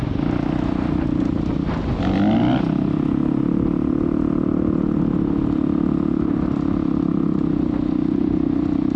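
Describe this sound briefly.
Dirt bike engine running steadily while riding, heard from on the bike.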